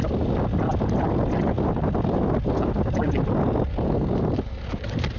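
Wind buffeting the microphone of a camera riding along on a moving bicycle: a steady, loud rumble with scattered short ticks, easing briefly near the end.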